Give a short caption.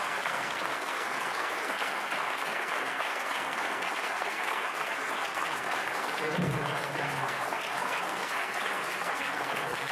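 Audience applauding steadily.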